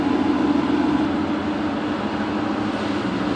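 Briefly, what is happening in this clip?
Aston Martin DB9's V12 engine idling steadily through a custom stainless steel exhaust.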